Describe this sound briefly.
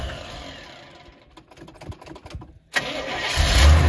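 A 1977 Corvette's L82 350 small-block V8 being cranked and started several times, catching and running unevenly in short spells that cut off abruptly.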